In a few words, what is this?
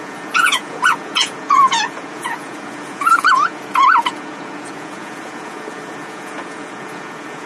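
animal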